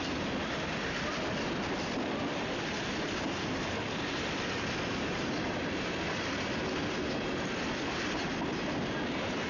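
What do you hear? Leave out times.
Covered hopper cars of a long freight grain train rolling steadily past at close range, the wheels clicking over the rail joints.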